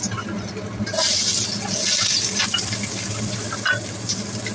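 Sliced ginger, shallots and garlic sizzling as they hit hot cooking oil in a wok; the hiss jumps up about a second in and settles into a steady frying sizzle, with a short knock about four seconds in.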